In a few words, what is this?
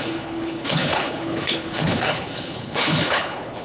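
stamping press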